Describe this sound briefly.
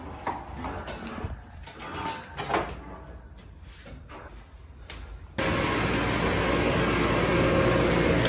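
Water-damage drying equipment running with a steady fan hum and a constant tone: a Phoenix commercial dehumidifier blowing dry air through a plastic lay-flat duct up into the attic.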